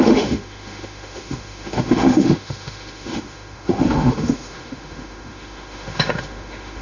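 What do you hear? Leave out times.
A plastic Bakki shower tray being handled and set down on its base.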